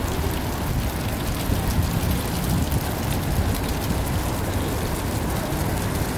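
Steady rushing noise of wind buffeting the microphone outdoors, with an uneven low rumble and an even hiss over it.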